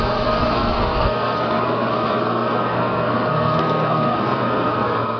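Milling machine driving a hole saw through the end of a chromoly steel tube to notch it: a steady machine noise with a few constant high tones, which cuts off suddenly near the end.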